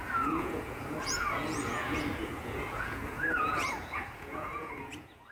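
Short, high animal calls, several gliding up or down in pitch, over faint outdoor background noise; the sound fades out just before the end.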